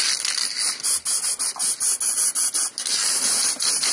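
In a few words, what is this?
metal scraping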